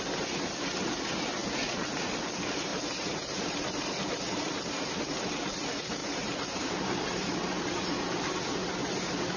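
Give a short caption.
Row of high-speed stamping presses running together, forming hollow plug pins from brass strip.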